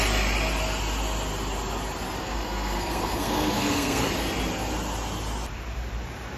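Double-decker buses and cars passing close by on a road: a deep engine drone with tyre and traffic noise. It is loudest at the start and eases off, with a small drop near the end.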